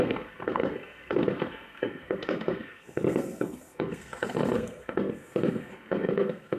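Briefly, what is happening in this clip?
Fireworks going off.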